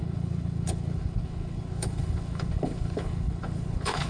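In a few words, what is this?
boat gear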